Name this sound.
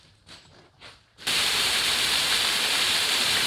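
waterfall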